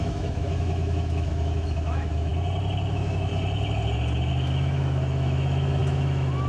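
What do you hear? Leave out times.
The engine of a lifted early Ford Bronco runs steadily while a winch hauls the truck up a steep dirt slope.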